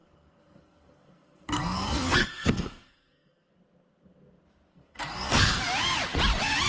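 Cinewhoop FPV drone's brushless motors and propellers whining, the pitch sweeping up and down with the throttle. A short loud burst comes about two seconds in and drops away to near quiet. Then steady revving starts about five seconds in.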